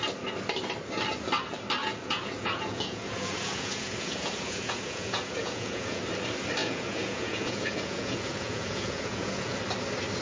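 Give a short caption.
A metal ladle rapidly knocks and scrapes around a wok as noodles are stir-fried over a high flame, with constant sizzling.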